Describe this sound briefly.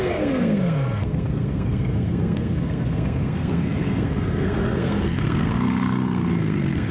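Several sportbike engines running and revving as a group of motorcycles pulls away.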